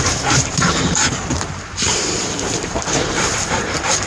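Siberian husky panting, with a few short clicks and rustles in the first second and a half.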